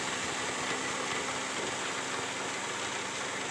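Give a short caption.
Engine-driven dry-coffee huller running under load, hulling coffee: a steady, loud mechanical noise with a constant low hum, as hulled beans stream out of its chute.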